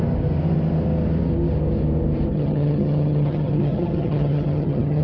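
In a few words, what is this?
engine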